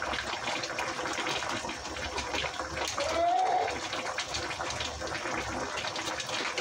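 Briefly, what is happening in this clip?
Pork and broth simmering in an open pan: a steady bubbling, crackling hiss.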